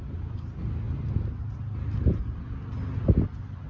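Steady low rumble of road traffic, with wind buffeting the microphone. Two short low thumps come about two and three seconds in, the second the louder.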